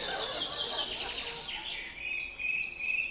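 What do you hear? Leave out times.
Small birds chirping and calling in quick repeated high notes.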